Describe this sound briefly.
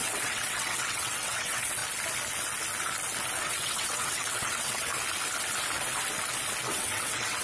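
Batter-coated mushroom pieces deep-frying in hot oil in a kadhai, a steady sizzle throughout.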